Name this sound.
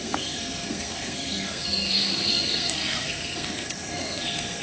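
forest ambience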